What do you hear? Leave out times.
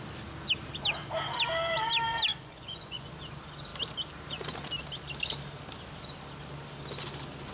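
A flock of young chicks peeping: many short, high cheeps in quick succession, with wing flutters as chicks hop and flap down from the coop.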